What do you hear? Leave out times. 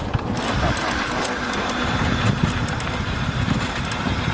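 The 60 W electric drive motors of the TITAN Fire Fighter robot prototype whine as the six-wheeled chassis climbs over rough dirt and rock, with stones crunching under the tyres. The builder judges these motors too weak for the robot's weight.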